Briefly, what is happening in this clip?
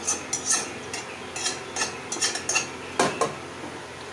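Steel slotted spoon stirring chicken in a pressure cooker, clinking and scraping against the metal pot in a string of short knocks.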